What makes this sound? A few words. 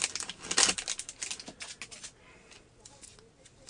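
card pack wrapper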